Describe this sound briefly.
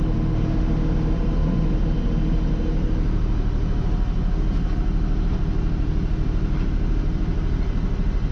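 LS compact tractor's diesel engine running steadily, heard from inside the cab as the tractor is driven slowly.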